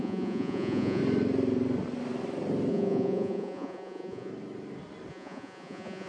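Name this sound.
engine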